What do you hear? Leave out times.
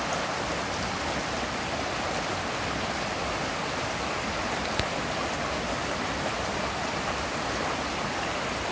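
Shallow rocky stream rushing steadily over and around boulders, an unbroken wash of flowing water, after several inches of rain.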